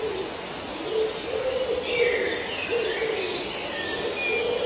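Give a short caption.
Forest bird ambience: a low hooting call repeated over and over, with higher bird chirps and calls above it and a steady background hiss.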